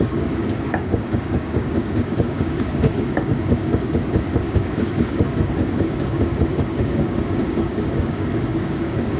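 Chinese cleaver chopping rapidly and steadily on a wooden chopping block, about four chops a second, coarsely mincing ginger.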